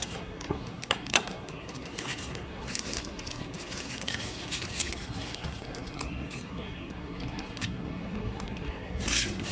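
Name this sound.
bark mix rustling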